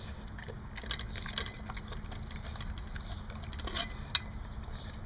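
Dog eating from a stainless steel bowl: wet chewing and crunching with small clicks of teeth and tongue against the metal, and one sharp clink about four seconds in.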